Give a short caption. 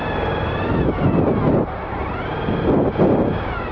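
Adventure motorcycle engine, a Suzuki V-Strom 1000 V-twin, running at low revs while the bike is walked along, its pitch rising and falling repeatedly as the throttle and clutch are worked.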